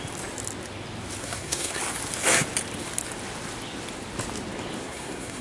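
A PSE Tac-15 compound crossbow fired once about two and a half seconds in: a single short snap of the string release, with a few faint ticks around it.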